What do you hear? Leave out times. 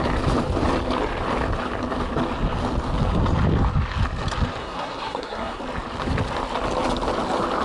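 Wind buffeting the microphone, with a Cube Reaction GTC Pro mountain bike's tyres crunching over loose stones and the bike clattering and rattling as it rides a rough rocky trail. Its suspension fork is locked out, so the jolts come through.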